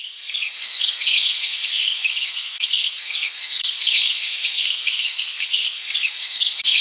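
Birds chirping and twittering: a busy run of short, quick downward-sweeping calls, the same pattern coming round about every three seconds like a loop.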